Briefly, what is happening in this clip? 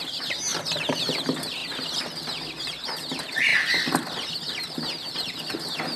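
A crowded flock of five-week-old Golden Misri chicks peeping continuously, many high-pitched peeps overlapping.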